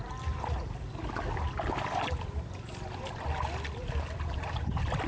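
Hands sloshing and scooping through shallow muddy water, with small irregular splashes and trickles.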